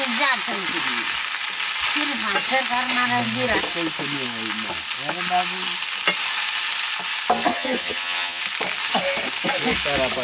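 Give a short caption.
Sliced potatoes sizzling as they fry in a black iron kadai over a wood fire, a steady hiss, with the long-handled spatula stirring and scraping through them in the pan.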